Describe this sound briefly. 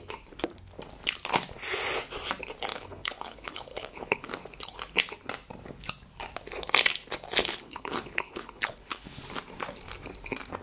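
Close-miked eating sounds of a person biting and chewing chocolate confections.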